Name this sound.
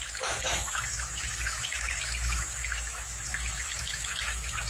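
water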